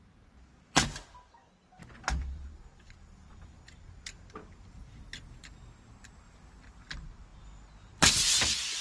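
Pneumatic framing nailer firing nails into lumber: a sharp shot about half a second in and another with a heavy thud about two seconds in. About seven and a half seconds in there is a sharp hit, and then a steady, loud hiss of escaping compressed air begins.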